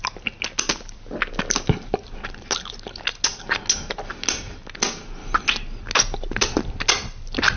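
Close-miked wet mouth sounds: irregular sharp smacks and clicks of chewing and lip-smacking, a few a second, right at a condenser microphone.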